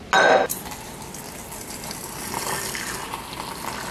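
A glass lid is set down with a single sharp clink about a third of a second in. Then hot water pours steadily into a glass teapot over loose tea leaves.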